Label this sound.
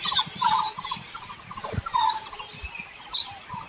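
animal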